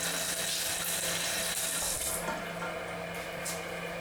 Sound effects > Natural elements and explosions
Toilet flush, DR-40x